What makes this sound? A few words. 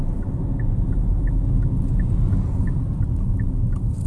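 car interior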